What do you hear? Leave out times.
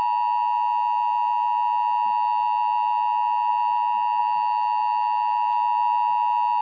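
Emergency Alert System tones.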